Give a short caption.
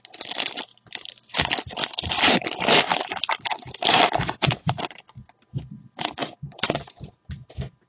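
A foil trading-card pack being torn open and its wrapper crinkled.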